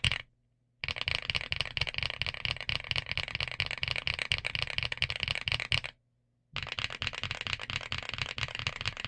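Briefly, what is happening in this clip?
Typing on a Geekzb Story65 R3 mechanical keyboard fitted with Zuoce Litchi Milk switches and GJ Jockey PBT keycaps.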